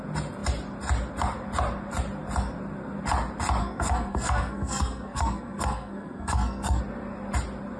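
Packed kinetic sand being cut with a small plastic tool, many short crisp crunching cuts at an uneven pace of about two to three a second as the block is sliced into pieces against the table.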